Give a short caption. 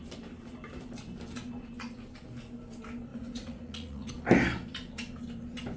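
Close-up eating sounds of two people eating rice and mutton curry by hand: fingers mixing food on steel plates and mouths chewing, a dense run of small clicks and smacks over a steady low hum.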